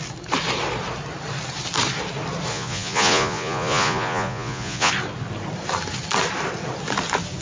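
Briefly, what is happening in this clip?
Hands crumbling dry red dirt into wet clay paste and pressing it down.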